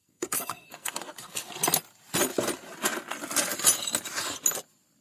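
Steel wrenches clinking and jangling against each other as they are handled: a dense, irregular run of metallic clinks that starts under half a second in and stops about four and a half seconds in.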